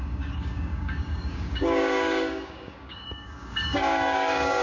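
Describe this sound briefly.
Canadian Pacific diesel freight locomotive's horn, several tones sounding together, blowing a long series of long and short blasts for a grade crossing as the train draws near.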